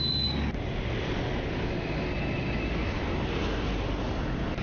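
Loud, steady rumble of wind on the microphone mixed with road traffic, heard while riding a bicycle along a busy road.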